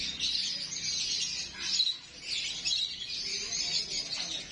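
A flock of caged parrots chirping and chattering together: many overlapping high calls in a dense, unbroken chorus.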